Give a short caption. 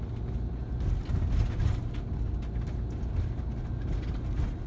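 Engine and road rumble heard from inside the cab of a van being driven along a narrow road.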